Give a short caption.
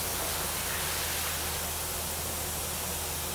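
Compressed air from a high-power air compressor blasting down a borewell in air-lift cleaning, forcing water and mud up out of the casing: a steady hiss and gush with a low steady hum underneath.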